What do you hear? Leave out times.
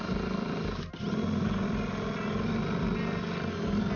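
WORX cordless drill driving a reciprocating-saw adapter, its blade sawing through a ceiling panel.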